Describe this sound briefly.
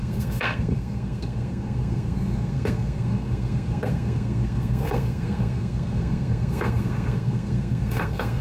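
Chef's knife cutting through a potato and knocking on a plastic cutting board, about ten irregular chops, over a steady low hum.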